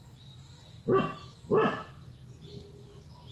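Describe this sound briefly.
A dog barking.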